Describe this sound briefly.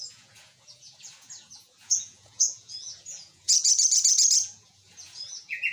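Sogok ontong songbird singing.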